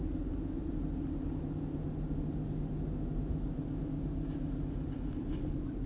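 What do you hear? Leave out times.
A car's engine and road noise heard from inside the cabin: rising in pitch as the car accelerates.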